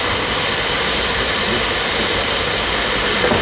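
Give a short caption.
Peppercorn A1 Pacific steam locomotive 60163 Tornado standing with steam escaping in a steady loud hiss.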